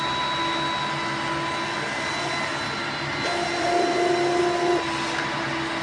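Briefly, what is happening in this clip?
Large-format inkjet printer running with a steady machine hum.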